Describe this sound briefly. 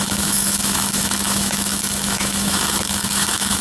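Lamb chops sizzling on a grill over charcoal briquettes, a steady hiss with scattered sharp pops and crackles.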